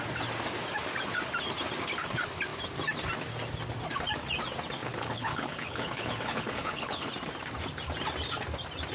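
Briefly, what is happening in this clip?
Chickens clucking and giving many short, high calls, over the steady hiss of rain.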